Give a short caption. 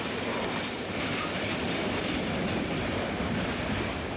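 Wagons of a heavy loaded stone freight train rolling past, wheels clacking over rail joints.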